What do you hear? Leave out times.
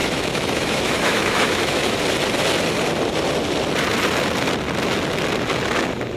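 Wind rushing over the onboard camera at speed.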